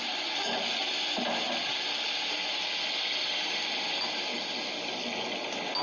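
Paneer curry sizzling steadily in a kadhai on a gas stove, with a few sharp clicks of a spatula against the pan.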